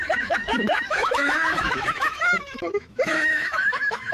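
Human laughter: a rapid run of short pulses, several a second, in two bouts with a brief break a little after two and a half seconds in.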